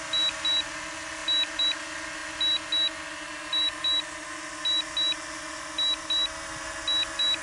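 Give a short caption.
DJI Mini 2 drone landing, its propellers giving a steady hum.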